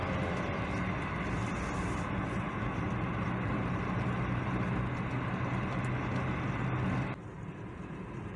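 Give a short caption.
Steady engine hum and tyre and road noise inside a moving car's cabin, cruising at an even speed.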